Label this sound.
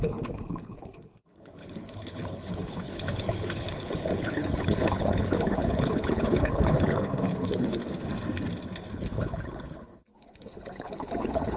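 underwater bubbles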